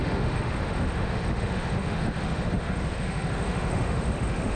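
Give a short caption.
Go-kart engine running at speed, heard from the driver's seat, its pitch rising and falling with the throttle through the corners.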